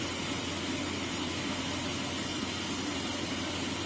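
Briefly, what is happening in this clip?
Horizontal plastic-flake dryer running: a steady low motor hum under an even whirring rush.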